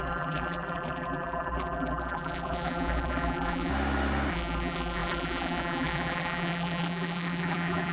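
New Holland 5630 tractor's diesel engine running steadily under load as it pulls a 19-tine cultivator through the soil, growing louder through the middle as it passes close.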